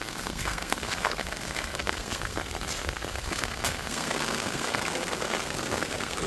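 Light rain falling: an even hiss with many small, scattered drop ticks.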